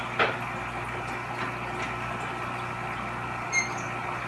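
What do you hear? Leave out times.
Steady hum of aquarium equipment.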